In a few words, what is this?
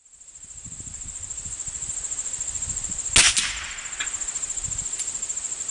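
rifle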